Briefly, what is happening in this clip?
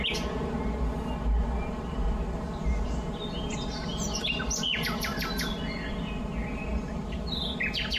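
Songbirds singing in woodland.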